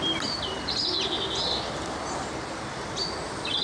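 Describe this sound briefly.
Garden birds chirping and singing in short high-pitched phrases, one after another, over steady outdoor background noise.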